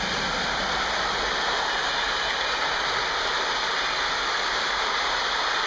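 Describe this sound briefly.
Freight train hauled by an E186 electric locomotive passing.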